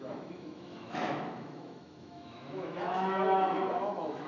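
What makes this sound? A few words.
cattle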